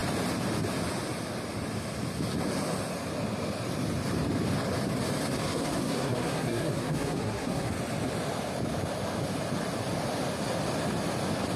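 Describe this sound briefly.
Sea surf breaking in heavy waves against a concrete sea wall: a continuous rushing wash that swells and eases as each wave comes in.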